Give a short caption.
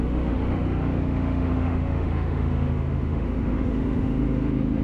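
Road vehicle engine running on the move, its pitch slowly rising and falling several times as the speed changes.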